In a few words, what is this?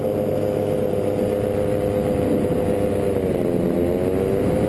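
paramotor engine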